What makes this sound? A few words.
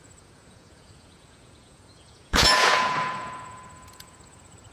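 revolver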